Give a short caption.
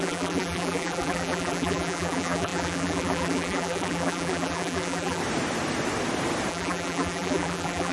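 Steady, even rushing of water, holding one level throughout with no separate wave swells or breaks.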